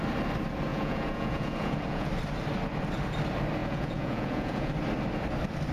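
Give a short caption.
Scania L113CRL single-deck bus under way, heard from inside the saloon: the rear-mounted six-cylinder diesel runs steadily under road noise, with scattered rattles from the body and fittings.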